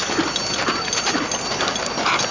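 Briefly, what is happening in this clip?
Horse's hoofbeats on the arena ground: an uneven run of dull thuds as the horse is ridden through a reining figure-eight.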